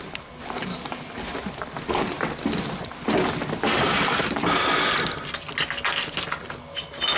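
Irregular scuffing and crunching with small knocks, like footsteps over rough, stony ground, loudest from about three and a half to five seconds in.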